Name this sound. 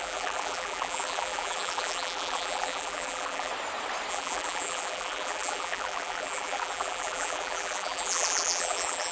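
bird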